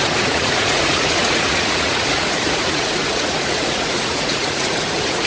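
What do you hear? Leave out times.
Heavy rain pouring steadily onto paving and road, an even hiss.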